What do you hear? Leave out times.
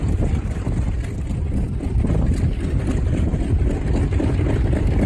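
Douglas A-1 Skyraider's 18-cylinder Wright R-3350 radial engine running steadily at idle as the aircraft taxis, its four-blade propeller turning.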